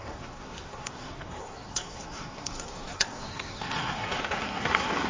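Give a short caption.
Light clicks of cutlery on plates.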